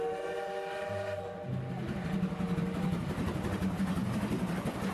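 Steam locomotive running, its whistle blowing a chord of several steady tones for about the first three seconds, over the continuous noise of the engine.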